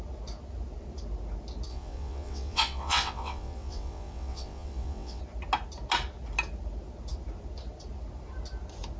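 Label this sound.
plastic toy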